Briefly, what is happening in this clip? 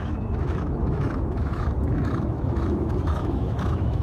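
Hoofbeats of four two-year-old racehorses galloping past on a dirt track: a quick, even drumming of thuds, over a steady low rumble.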